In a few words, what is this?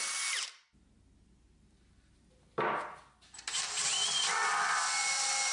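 cordless drill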